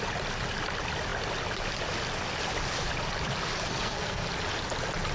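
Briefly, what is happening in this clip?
Steady outdoor rushing noise, with a few faint clicks and taps from handling a small plastic bottle while a grasshopper is put inside.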